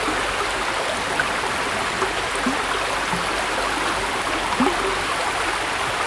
Zhonggua Rd., Puli Township - On the river bank
Stream, River and flow
Zoom H2n MS+XY
Nantou County, Taiwan, 28 April 2016